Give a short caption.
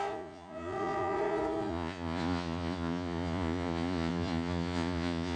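Wisconsin Southern EMD E9A diesel locomotives sounding a multi-note air horn for a grade crossing.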